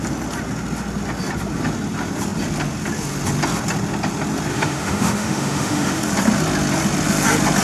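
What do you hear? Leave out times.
Suzuki Samurai 4x4's engine running under load as it crawls through muddy ruts, growing steadily louder as it comes close, with scattered clicks and crackles from the tyres working over the rough ground.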